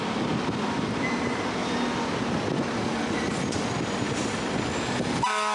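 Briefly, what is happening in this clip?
Fire apparatus diesel engines running.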